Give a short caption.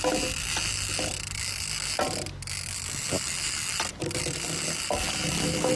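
Large conventional trolling reel being cranked to wind line onto its spool: a steady mechanical whirr of its gears and ratchet, with a few sharp clicks along the way.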